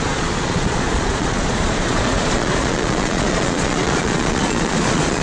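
Mountain stream rushing, a steady even noise that grows slightly louder toward the end.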